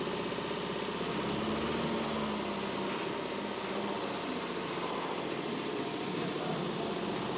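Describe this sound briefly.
Hyundai EF Sonata DOHC gasoline engine idling steadily on a training stand.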